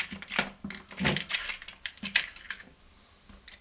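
Irregular small clicks and rattles of hard plastic and metal parts being handled: Dremel accessories taken from a plastic case and the chuck being fitted onto the nose of a Dremel 3000 rotary tool, which is not running.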